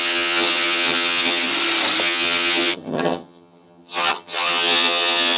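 DeWalt cordless drill boring countersunk screw holes into an old lumber board. It runs steadily for about three seconds, stops with a short blip, then spins up again for a shorter second run near the end.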